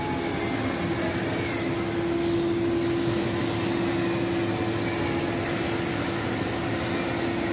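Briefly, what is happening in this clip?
Steady machinery noise in a metal fabrication shop, an even rushing sound with a constant mid-pitched hum that runs unbroken.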